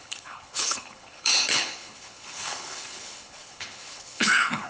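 Metal spoon clinking and scraping against a plate: several sharp clinks, the loudest pair about one and a half seconds in and another near the end, with lighter scraping between.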